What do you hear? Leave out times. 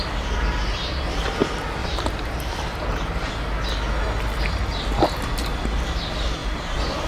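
Small birds chirping over and over in the background, with a low steady hum underneath.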